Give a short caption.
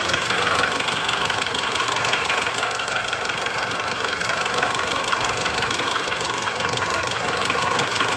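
2008 Mitsubishi Strada Triton GLS diesel engine idling roughly with a rapid tak-tak-tak knock, its number 1 injector connected. The mechanic puts about half of the knock down to the number 1 injector and holds piston slap as another possible cause.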